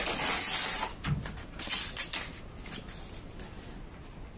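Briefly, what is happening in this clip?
A sheet of thermo-adhesive transfer film rustling and crinkling as it is handled and laid onto a cotton T-shirt.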